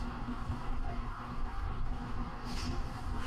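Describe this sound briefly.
Steady low hum and rumble of background noise.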